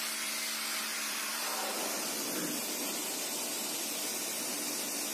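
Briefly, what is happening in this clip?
Pressure washer running, its water jet hissing steadily.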